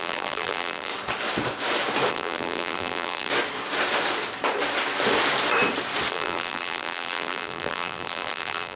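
Plastic packaging crinkling and rustling as plastic-wrapped telescope-mount accessories are handled and pulled from a cardboard box, with a sharp click a little past halfway.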